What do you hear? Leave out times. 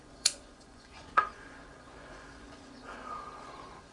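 Hand pruning scissors snipping through ficus roots.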